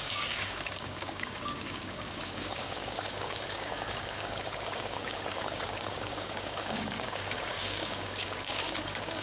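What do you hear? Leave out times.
Hilsa fish curry simmering in a metal wok, the gravy bubbling steadily, with a few sharp clicks.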